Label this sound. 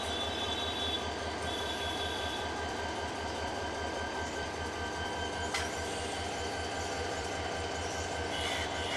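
diesel locomotive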